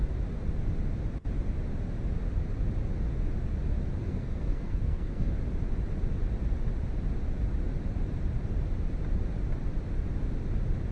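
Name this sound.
rumble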